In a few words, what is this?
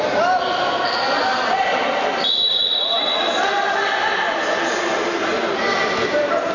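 whistle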